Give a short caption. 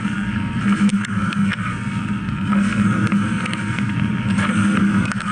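CNC machining center drilling steel with a half-inch Kennametal HPX drill at 130 inches per minute under flood coolant, hole after hole.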